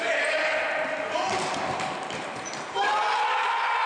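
Futsal players and onlookers shouting in an echoing indoor sports hall, with the ball being kicked on the court. About three seconds in a loud, long shout goes up as a goal is scored.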